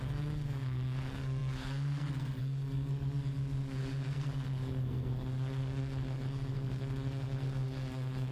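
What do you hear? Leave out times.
Multirotor drone's motors and propellers humming steadily with a buzz.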